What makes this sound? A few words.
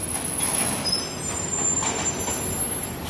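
street traffic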